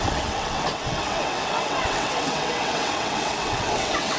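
Steady rushing hiss of food frying in a wok over a gas burner as it is stirred.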